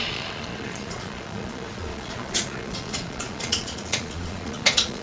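Scissors snipping through crab-leg shell: scattered sharp clicks and crunches, starting about two and a half seconds in and thickest near the end.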